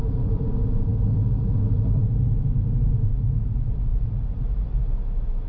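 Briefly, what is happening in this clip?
Car driving along a road: a steady low rumble of engine and tyre noise with a faint even hum.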